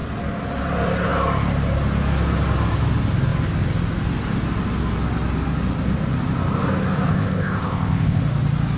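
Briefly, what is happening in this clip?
Motor vehicles going past.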